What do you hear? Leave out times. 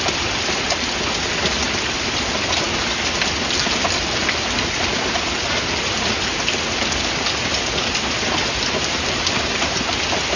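Steady rain falling, with a dense patter of individual drops ticking on a surface. A few slightly louder single ticks stand out now and then.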